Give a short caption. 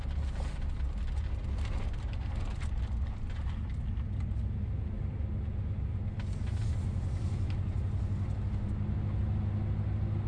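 GM three-quarter-ton pickup driving in four-wheel drive, heard from inside the cab: a steady engine and drivetrain drone over tyre and road noise. The drone's pitch shifts up and down a few times as the speed changes.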